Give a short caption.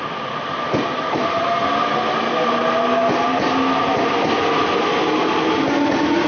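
Keio 1000 series electric train pulling out of the platform: its traction motors whine in several tones that rise in pitch as it speeds up.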